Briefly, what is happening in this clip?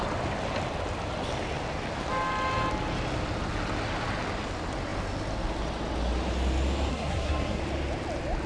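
City traffic on a snowy street: a steady wash of cars and taxis driving past on slushy road.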